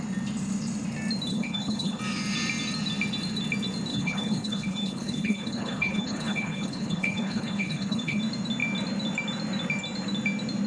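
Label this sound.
chimes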